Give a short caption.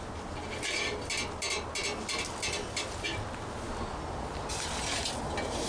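A faint steady outdoor background.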